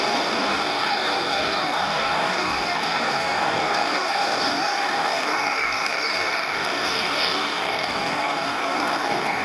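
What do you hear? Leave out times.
Radio-controlled model trucks running, a steady mechanical running sound.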